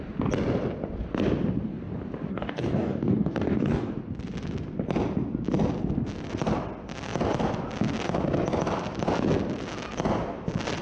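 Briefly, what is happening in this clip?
Fireworks going off all around.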